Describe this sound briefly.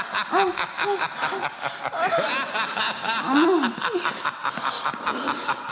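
People laughing hard in quick, repeated bursts of voiced laughter.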